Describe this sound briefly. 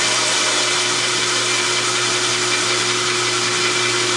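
A hole saw driven by a drill, cutting into oak.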